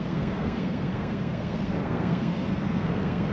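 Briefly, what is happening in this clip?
Electric motor and propeller of an RC plane running steadily in cruise flight, heard through the onboard camera with wind rushing over the microphone.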